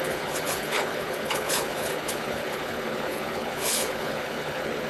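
Light metal clicks and taps as a steel angle guide rail is shifted by hand on a sheet-steel base plate, with a brief scrape about four seconds in, over a steady background hum.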